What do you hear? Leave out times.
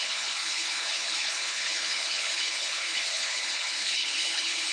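A gloved hand scrapes and spreads dirt across a wooden board in short rubbing strokes.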